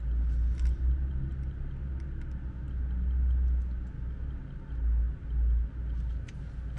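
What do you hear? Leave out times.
A steady low rumble that swells and eases, with occasional light clicks and taps as small wires, a board and tools are handled on a workbench.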